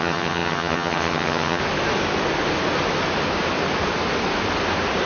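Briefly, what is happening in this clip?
Steady roar of rushing water, an even, unbroken noise without rhythm.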